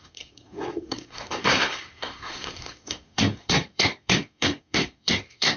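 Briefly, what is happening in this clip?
A knife scraping the scorched crust of freshly baked naan.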